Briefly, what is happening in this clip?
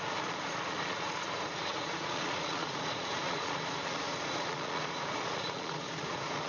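Steady, loud drone of a Hughes 500 helicopter's engine and rotor as it pulls the hard line, running without letup.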